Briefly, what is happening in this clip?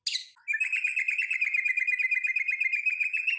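Male white-rumped shama singing hard.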